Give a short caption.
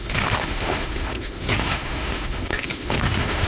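Hands crushing reformed gym chalk rings and blocks into powder.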